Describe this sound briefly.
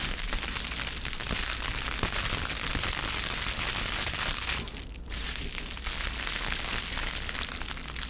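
A sheet of many layers of dried paint being peeled slowly off plastic close to the microphone: a dense, unbroken run of small crackles and tearing, interrupted by a few short pauses.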